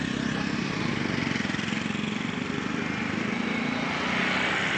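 Motorcycle engine running steadily, a little louder about four seconds in.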